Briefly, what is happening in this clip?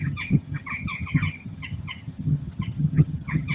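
Corvids calling: clusters of short, harsh caws repeated in quick runs, coming and going throughout.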